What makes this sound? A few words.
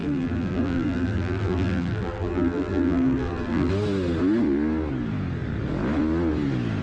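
dirt bike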